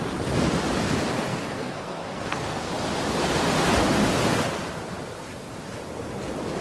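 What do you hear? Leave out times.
Small surf waves breaking and washing up a sandy beach.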